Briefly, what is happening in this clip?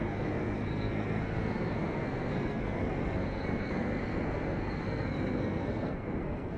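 KTM Duke motorcycle engine running steadily while riding along a road, mixed with wind rush, heard from the rider's position.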